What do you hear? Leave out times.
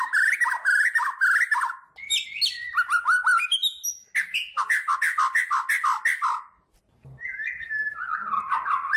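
White-crowned shama (the Bornean, Kalimantan race of the white-rumped shama) singing loudly and continuously in varied phrases.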